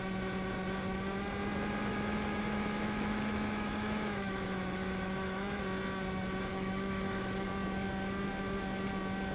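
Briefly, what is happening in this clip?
Harbor Freight Yellow Bee RC plane's motor and propeller running steadily in flight, heard from on board. Its pitch steps a little up and down a few times, over a steady hiss.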